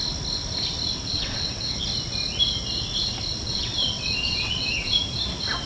Zhonggua Rd., Puli Township 南投縣 - Insects and Bird sounds
Insects sounds, Bird sounds
Zoom H2n MS+ XY
13 July, ~05:00